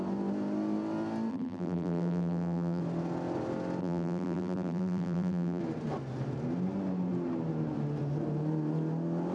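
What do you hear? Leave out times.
Nissan Micra rally car's four-cylinder engine, heard from inside the cabin, driven hard on a stage.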